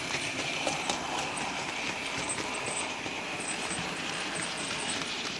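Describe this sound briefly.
Model railway 3F tank locomotive hauling a short freight of wagons over the track.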